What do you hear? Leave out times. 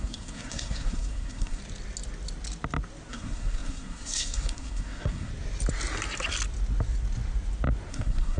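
Climbing gear (carabiners and quickdraws on a harness) jingling and clinking as a climber moves up limestone, with scattered sharp knocks and brief scrapes of hands and shoes on rock over a steady low rumble.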